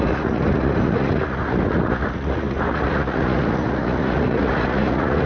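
Wind rushing over the microphone of an onboard camera on a radio-controlled model airplane in flight: a steady rushing noise that swells and dips as the plane banks.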